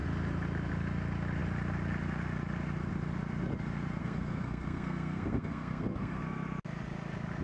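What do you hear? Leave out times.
Motorcycle engine running steadily at cruising speed, heard from the rider's seat.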